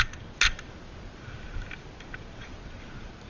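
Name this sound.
airsoft pistol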